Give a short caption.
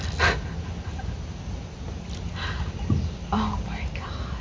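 Hushed whispering: a few short, breathy whispers without voiced pitch, over a low steady rumble.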